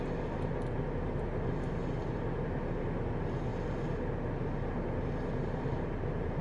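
Steady road and engine noise heard from inside a moving car's cabin.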